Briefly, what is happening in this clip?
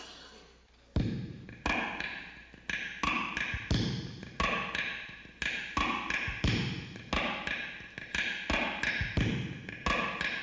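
Rhythmic percussive taps and knocks struck on the body of an amplified kalimba, each strike ringing briefly.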